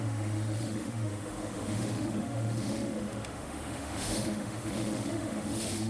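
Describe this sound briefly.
Pontiac GTO Judge's V8 idling, its exhaust note pulsing unevenly.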